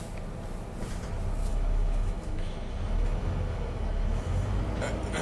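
Double-decker bus's diesel engine running as heard from the upper deck, growing louder about a second in as the bus pulls forward. Near the end comes a short hiss lasting about half a second.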